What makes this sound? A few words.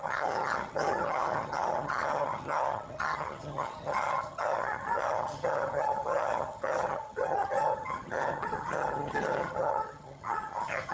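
dog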